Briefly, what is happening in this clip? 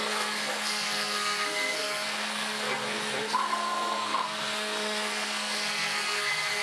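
Router spindle on a CNC gantry router running steadily, mixed with a dust extractor's rush, as the cutter mills holes for threaded inserts into a plywood worktop.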